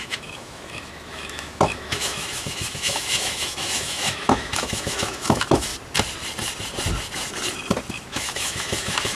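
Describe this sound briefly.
Ink blending brush rubbing and scrubbing over a paper card, a faint steady rustle, with about eight sharp taps as the brush knocks on the card and the ink pad.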